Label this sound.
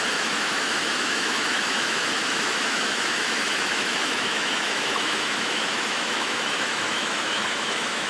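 running water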